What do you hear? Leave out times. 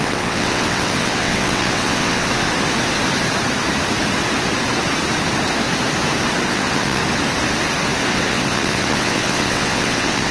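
Steady rushing of a river pouring over a low waterfall and through whitewater rapids.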